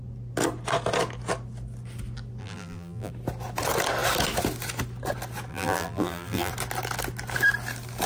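A cardboard trading-card blaster box torn open by hand and its foil-wrapped card packs slid out: irregular bursts of tearing and rustling, the densest about four seconds in, over a steady low hum.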